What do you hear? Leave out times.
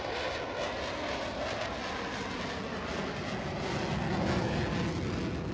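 Blue Angels F/A-18 Hornet fighter jets flying past, a loud, continuous jet engine sound that swells and fades as they pass.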